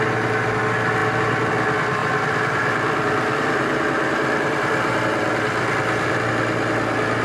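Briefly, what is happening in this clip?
New Holland T7.245 tractor's six-cylinder diesel engine running steadily under load as it pulls a Lemken reversible plough through the soil.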